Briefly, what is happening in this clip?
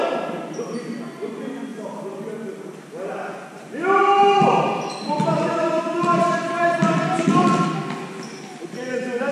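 Basketball being dribbled and bounced on an indoor sports-hall floor during play, with raised voices calling out over it in the hall.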